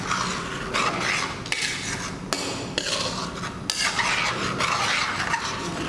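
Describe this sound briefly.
Metal spoon stirring and scraping thick chilli sambal paste around a wok in repeated strokes, with a few sharp clinks of the spoon against the pan.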